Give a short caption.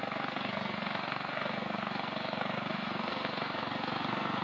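Small garden-tractor engine running steadily while the tractor plows snow with a front blade.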